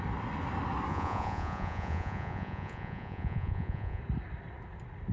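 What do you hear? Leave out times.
A road vehicle passing close by.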